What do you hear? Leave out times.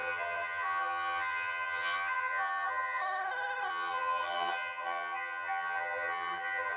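Many emergency-vehicle sirens sounding at once as a convoy of Dutch police, customs and fire-service vehicles drives past: overlapping two-tone sirens stepping between two pitches, with some rising and falling wails among them, plus the running of the vehicles' engines.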